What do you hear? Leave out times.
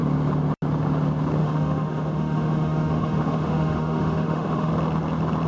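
Motorcycle engine running at a steady cruise, heard from on the bike.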